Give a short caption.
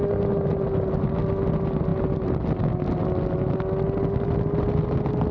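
Yamaha R6 inline-four engine running at high revs under racing load, heard from on board with wind rush over the microphone.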